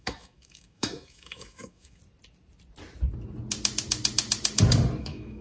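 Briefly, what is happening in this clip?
Light scattered clicks and taps of a wooden utensil against a stainless-steel bowl while mixing.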